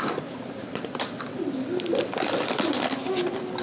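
Light handling clicks and crinkles while children eat, with two short, soft hummed 'mm' sounds from a child in the second half.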